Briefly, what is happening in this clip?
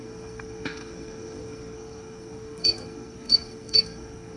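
Dynamite Passport Ultra Force Duo battery charger giving short, high key-press beeps as its touchscreen buttons are tapped.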